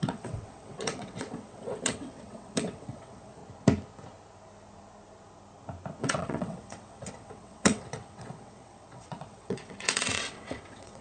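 Plastic K'nex rods and connectors clicking and snapping together as they are handled, with sharp clicks and taps at irregular intervals and a short scraping rustle about ten seconds in.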